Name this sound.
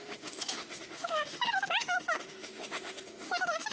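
dog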